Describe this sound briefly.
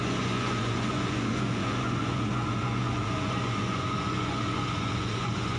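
JCB 3DX backhoe loader's four-cylinder diesel engine running at a steady speed while the machine pushes and levels soil with its front loader bucket.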